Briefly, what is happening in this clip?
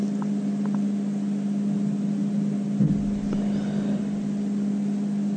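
A steady low hum.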